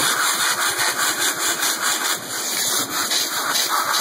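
Ballpoint pen scratching faintly across paper in quick repeated strokes as wheel ellipses and long lines are sketched.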